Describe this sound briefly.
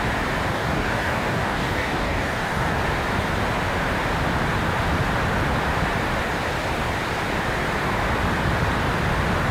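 Steady loud rush of airflow over the microphone of a camera mounted on the tail of an electric RC airplane in flight, with no distinct motor tone coming through.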